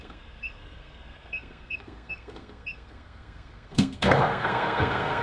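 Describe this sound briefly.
Metal lathe cutting a clear plastic turntable platter blank.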